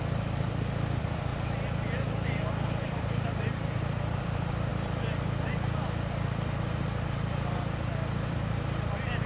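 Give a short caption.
Vintage tractor engine running steadily under load while it pulls a plough.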